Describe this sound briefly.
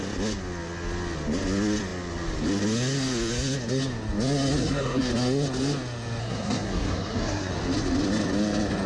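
Yamaha YZ250 two-stroke dirt bike engine being ridden hard on a trail.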